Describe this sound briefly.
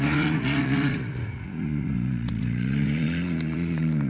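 Off-road buggy's engine running hard at high revs, the pitch wavering up and down as it slides in circles.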